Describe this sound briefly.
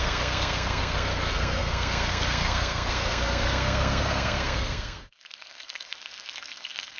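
A car driving along a muddy, flooded dirt track: engine running, tyres churning through water, and wind buffeting the microphone.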